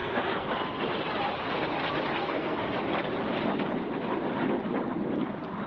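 Several BAE Hawk T1 jets flying a display pass, a loud, steady rush of jet engine noise from their Adour turbofans.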